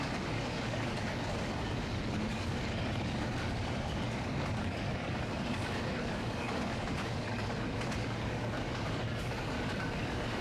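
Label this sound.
freight train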